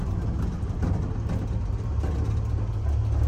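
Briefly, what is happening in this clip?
Steady low rumble of a vehicle running, swelling and dipping.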